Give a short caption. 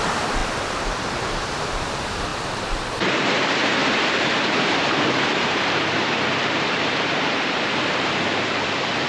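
Surf washing steadily onto the beach, with wind gusting and buffeting the microphone.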